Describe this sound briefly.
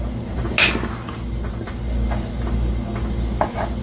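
A metal ladle stirring in a large aluminum pot of gravy, with irregular clinks and scrapes against the pot's bottom and sides, over a steady low hum. The stirring keeps the roux from sticking to the bottom of the pot.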